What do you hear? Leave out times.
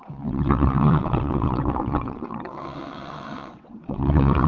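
Scuba diver breathing through a regulator underwater.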